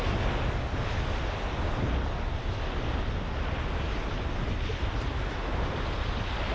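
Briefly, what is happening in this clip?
Whitewater rapids rushing around a packraft, a steady loud wash of churning water, with wind buffeting the microphone.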